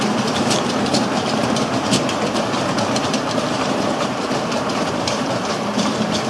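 HO scale model freight train rolling past on the layout: a steady rumble of small metal wheels on the track, with many irregular light clicks.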